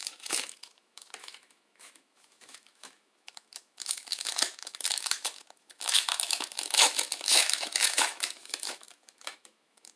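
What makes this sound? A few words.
card pack wrapper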